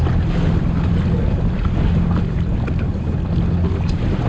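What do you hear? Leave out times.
Yamaha jet ski engine running steadily as the craft moves through the sea, with water rushing along the hull and wind buffeting the microphone.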